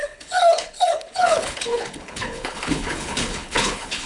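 A dog whining excitedly at the front door: a quick run of short, high, falling cries in the first two seconds, followed by scrabbling and a few knocks as the door opens.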